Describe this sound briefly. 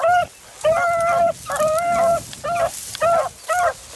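Beagles baying while running a rabbit's scent trail.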